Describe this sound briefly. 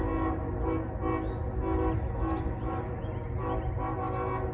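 Diesel freight locomotive's multi-note air horn played as a horn show.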